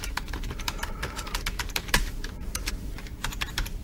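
Typing on a computer keyboard: an irregular run of light key clicks.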